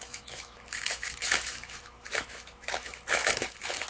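Trading-card pack wrapper and cards being handled: irregular crinkling and rustling in several bursts, loudest a little after three seconds in.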